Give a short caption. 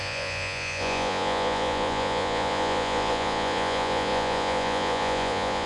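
Diesel engines of the Aru Ressha, a KiHa 47-based railcar train, running with a steady low hum while its cars roll slowly past along the platform.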